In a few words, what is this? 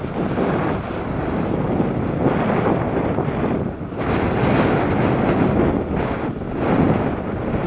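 wind noise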